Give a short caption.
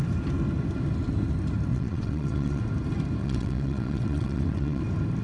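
Airliner cabin noise during the landing rollout: a steady, loud low rumble of engines and wheels on the runway, heard from inside the cabin, with a faint steady whine above it.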